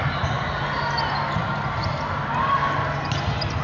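Busy volleyball hall: scattered thumps of volleyballs being hit and bouncing, with shouting voices and a steady low hum of the large hall.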